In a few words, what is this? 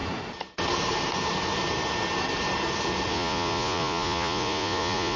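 ambient noise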